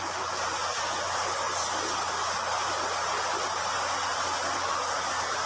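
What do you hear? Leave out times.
Steady rushing background noise with a low hum, unchanging throughout.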